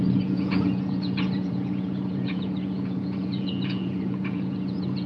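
Small birds chirping intermittently over a steady low hum.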